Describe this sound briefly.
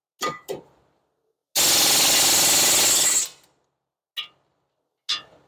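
Impact wrench driving in and tightening the brake caliper bracket bolts: a few short bursts.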